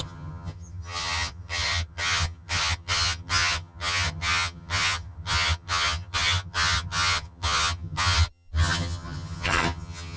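Cordless drill with a combined hole cutter and countersink bit boring holes through thin wooden bed slats, in a quick regular run of short bursts about two a second.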